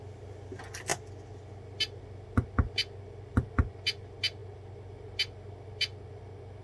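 About a dozen sharp clicks at an irregular pace from the igniter kit's small tactile push button being pressed over and over. No arc crackle answers them: the module is dead, drawing no current, because its transformer windings were not properly soldered through the enamel.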